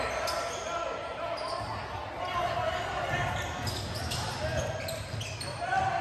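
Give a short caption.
A basketball dribbled and bounced on a hardwood gym floor during play, with repeated thuds all through, over the chatter of a crowd of spectators in a large, echoing gym.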